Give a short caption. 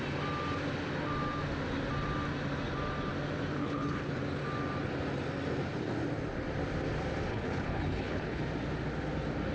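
Diesel engines of Shantui crawler bulldozers running under load while pushing mud.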